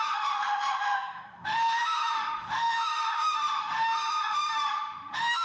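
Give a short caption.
Mouth-blown hunting game call (manok) played in a competition performance.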